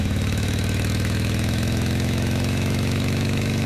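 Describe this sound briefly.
Harley-Davidson Sportster's V-twin engine under way.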